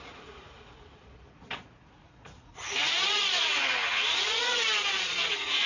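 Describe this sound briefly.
Pneumatic nail gun firing into wooden bed slats in quick single shots.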